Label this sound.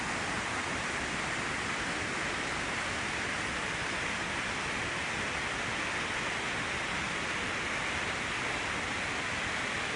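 rushing water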